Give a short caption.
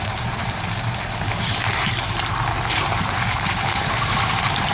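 Cornflour-coated bitter gourd slices deep-frying in hot soybean oil in a metal kadai, a steady sizzle throughout. A few sharp clinks come from the metal spatula against the pan as the slices are turned.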